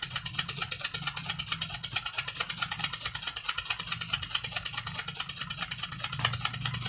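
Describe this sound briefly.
Small homemade oscillating-cylinder steam engine running fast, with a rapid, steady ticking chuff as its single cylinder rocks and exhausts.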